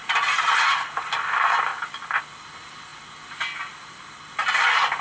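DCC sound decoder in a Hornby Large Prairie model locomotive playing standing steam-engine sounds through its small speaker: three short scraping bursts with a couple of clicks between them.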